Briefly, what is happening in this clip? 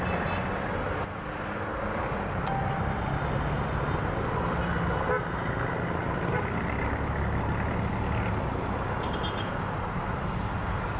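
Steady traffic on a wide city road, cars and SUVs passing close by with engine and tyre noise.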